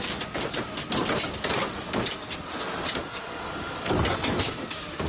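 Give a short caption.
Automated side-loader garbage truck with an Amrep body pulling up, its engine and hydraulic whine growing louder and shifting in pitch as it approaches.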